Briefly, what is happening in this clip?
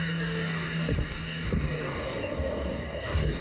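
Caterpillar 235 hydraulic excavator working, its diesel engine running steadily.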